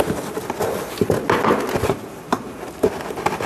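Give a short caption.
Mini Cooper's fabric-covered inner fender liner being worked out of the front wheel well by hand: irregular rustling, crinkling and scraping of the liner against the body, with a few sharp clicks now and then.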